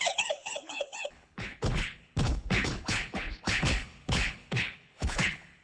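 A brief warbling tone, then a run of heavy, sharp thumps at about two a second, each hit dying away quickly.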